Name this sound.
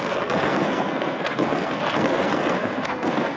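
fireworks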